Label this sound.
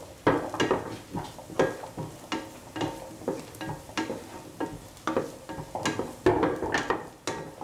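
stirring pan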